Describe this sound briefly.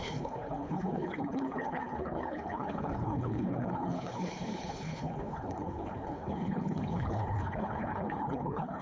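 Scuba diver breathing through a regulator underwater.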